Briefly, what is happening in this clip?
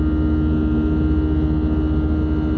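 Cabin noise of an Airbus A320-211 in flight, heard from a window seat beside its CFM56-5A1 turbofan: a steady engine drone with a low rumble and a constant hum.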